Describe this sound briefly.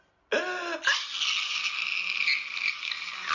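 A man wailing in loud, high-pitched crying.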